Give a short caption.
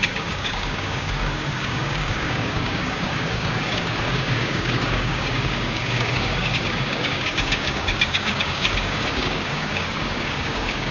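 Model railway train running on its track, heard from a wagon it is pulling: a steady rolling rumble and low motor hum, with spells of rapid clicking from the wheels now and then.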